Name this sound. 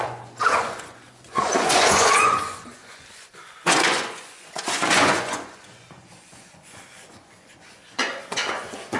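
bangs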